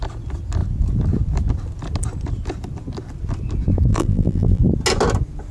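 Worm-drive hose clamp (jubilee clip) on an air intake hose being unscrewed with a flathead screwdriver: a run of irregular small clicks and ticks as the screw turns, with a louder clatter about four and a half seconds in.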